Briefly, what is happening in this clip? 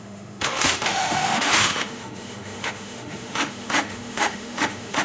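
Canon PIXMA iP2870S inkjet printer's mechanism running.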